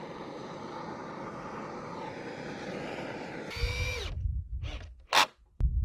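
Gas blowtorch running with a steady roar as it chars oak slabwood, for about four seconds. Then a cordless drill driving screws: its motor whines down, followed by two short, loud spins.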